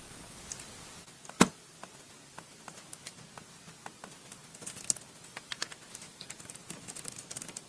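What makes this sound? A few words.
water tap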